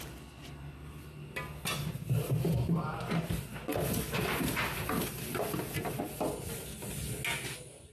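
Dishes and cutlery clattering at a stainless steel kitchen sink: a quick, uneven run of knocks and clinks with one sharp clink near the end, then the sound cuts off suddenly.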